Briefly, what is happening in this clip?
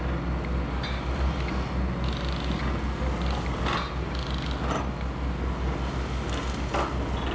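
Double E remote-control toy excavator working its arm.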